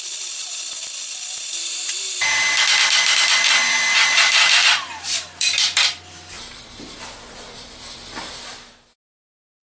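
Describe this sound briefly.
A few sharp metal knocks from a homemade chipping hammer striking a steel plate.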